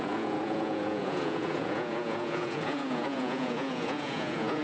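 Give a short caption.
Many two-stroke motorcycle engines running at once, loud and steady, with riders blipping the throttle.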